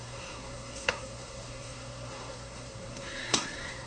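Two light knocks about two and a half seconds apart over a faint steady room hum, from a plastic measuring scoop tipping powdered sugar into a ceramic bowl and being set back in its glass jar.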